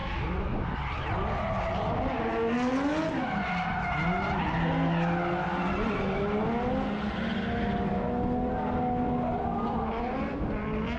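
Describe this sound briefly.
Car engine revving up and down on track, over the noise of tyres skidding, as in drifting.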